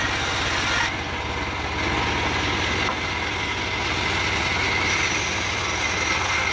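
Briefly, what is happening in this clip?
Band sawmill running steadily, its blade cutting through trembesi (rain tree) timber: a continuous machine drone with an even hiss of the blade in the wood.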